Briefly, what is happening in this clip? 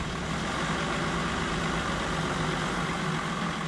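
Heavy diesel engine of farm machinery running steadily during maize chopping.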